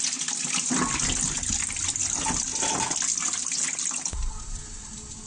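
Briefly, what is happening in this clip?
Flushing water from a garden hose gushing and splashing out of the engine block of a Dodge Ram's 5.9 Magnum V8 during a cooling-system flush. The flow carries air bubbles drawn in at a leaky hose connector.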